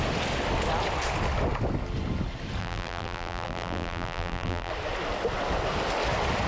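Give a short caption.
Wind buffeting the microphone, over small waves washing against shoreline rocks.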